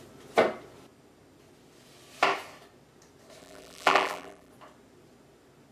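Chef's knife slicing through an onion onto a bamboo cutting board: three separate strokes, about two seconds apart, each a short crunch ending in a knock on the board.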